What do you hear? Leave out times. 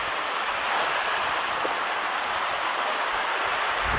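Steady rush of a waterfall, with a few brief low rumbles of wind on the microphone.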